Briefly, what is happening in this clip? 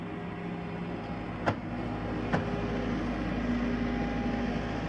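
Trains moving through a station.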